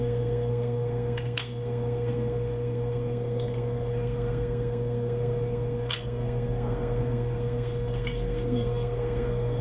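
A steady humming tone with a low hum beneath it, and a few short clicks from a metal hand-held lime squeezer pressing lime halves.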